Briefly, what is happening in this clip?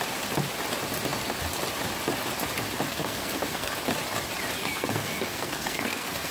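Steady rain falling on surfaces, with many small sharp drop impacts.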